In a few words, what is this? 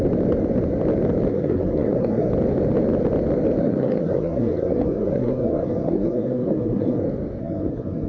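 wind noise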